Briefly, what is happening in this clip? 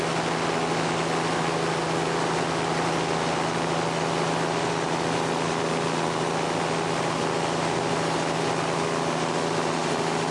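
Small aircraft's engine and propeller droning steadily in flight, holding one unchanging pitch, with a hiss of rushing air over it.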